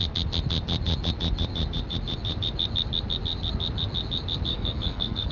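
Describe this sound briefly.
An insect trilling continuously.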